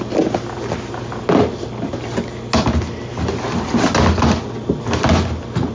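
Five or so separate knocks and thumps of football cleats being handled and set down while he rummages for the next pair.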